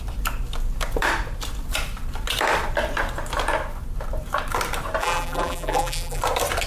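Hands working plastic wiring connectors and harness into a tight space: scattered light clicks and rustling, with a few sharper clicks.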